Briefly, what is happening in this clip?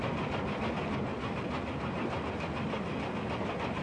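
JNR class C62 steam locomotive running at speed, heard from on board.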